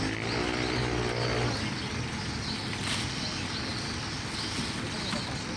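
A motor vehicle engine running for about the first second and a half, over steady outdoor background noise. Two short sharp clicks follow, about three and five seconds in, the second the louder.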